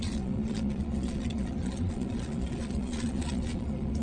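Steady idling hum of a parked pickup truck, heard from inside the cab, with a few faint clicks over it.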